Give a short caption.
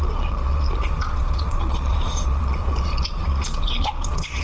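Close-miked chewing of soft, saucy beef tripe and oxtail eaten by hand: wet lip-smacking and squishing, with many short moist clicks. A steady low hum runs underneath.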